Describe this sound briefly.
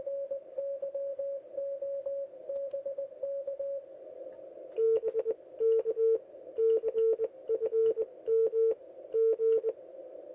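Morse code (CW) on an amateur radio transceiver.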